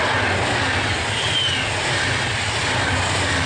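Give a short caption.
Electric locomotive-hauled passenger train passing at speed: the rushing rumble of its wheels on the rails builds as the locomotive and coaches go by.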